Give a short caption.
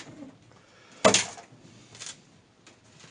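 Willow rods rustling and knocking as they are pushed and pulled through the weave of a wicker basket.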